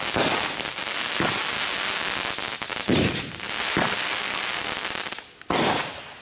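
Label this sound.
fireworks cake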